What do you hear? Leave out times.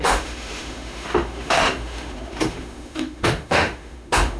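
Chiropractic table clunking and clicking under repeated hand thrusts to the low back and pelvis.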